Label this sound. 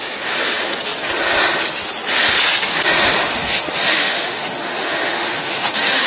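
breathing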